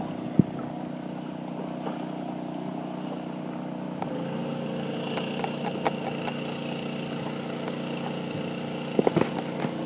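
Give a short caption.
A steady engine drone runs under a dog wading and splashing in shallow lake water.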